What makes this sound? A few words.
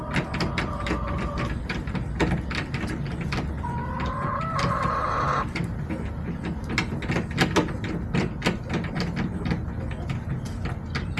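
chicken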